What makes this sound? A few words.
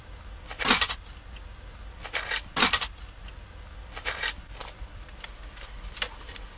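car seat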